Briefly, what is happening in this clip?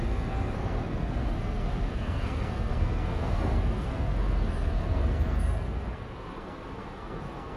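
Steady rumbling vehicle noise.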